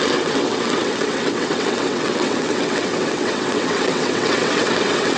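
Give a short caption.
Electric blender running steadily, blending a wet chilli, garlic and galangal sauce.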